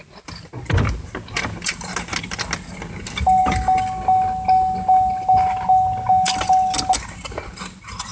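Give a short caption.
Shaved ice crunched and chewed close to the microphone, with a spoon clicking and scraping in a plastic bowl.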